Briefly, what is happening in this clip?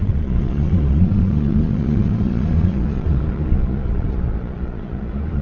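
1985 Chevy C10 pickup's engine pulling away and accelerating, heard from inside the cab with the windows down.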